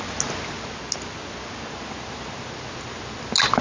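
A few faint computer keyboard keystrokes: soft clicks in quick succession near the start and one more about a second in, over near silence, with a brief, slightly louder rustle just before the end.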